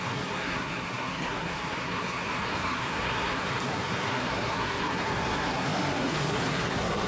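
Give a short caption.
Steady background noise of road traffic.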